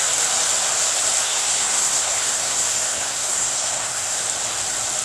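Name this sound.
frying food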